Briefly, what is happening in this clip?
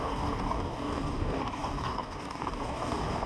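Mountain bike rolling fast downhill on a gravel and dirt track: steady tyre noise over the loose surface under heavy wind rush on the microphone.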